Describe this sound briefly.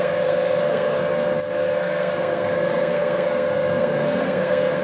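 A woodworking power tool running steadily with a constant hum.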